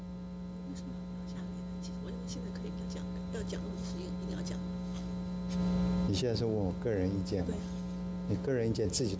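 Steady electrical mains hum in the meeting-room audio feed, with faint voices under it. About six seconds in, a person starts speaking into the microphone.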